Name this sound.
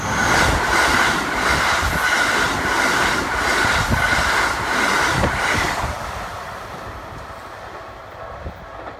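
train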